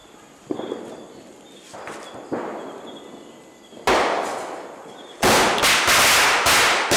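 Firecrackers going off: a few scattered bangs, a loud blast about three and a half seconds in, then a quick string of very loud bangs near the end, each trailing off.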